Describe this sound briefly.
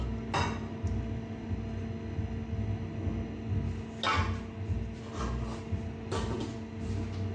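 A wooden spoon and metal pot clatter against a plate as stew is served: a string of irregular knocks and scrapes.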